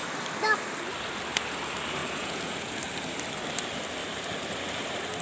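Steady rush of river water, with a few faint snaps from a small twig fire burning under a banana-leaf bundle. A brief chirp-like sound comes about half a second in.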